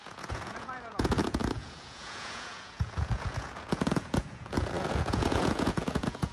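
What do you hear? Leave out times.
Fireworks display: aerial shells bursting in quick successions of bangs.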